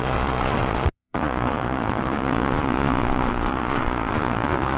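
Steady outdoor engine roar and traffic noise around an airfield, with no distinct events. It cuts out completely for a moment about a second in, then resumes at much the same level.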